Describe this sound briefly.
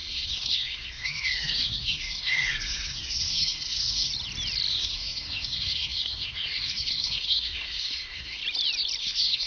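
A dense chorus of many small birds chirping and trilling without pause, over a low rumble of wind.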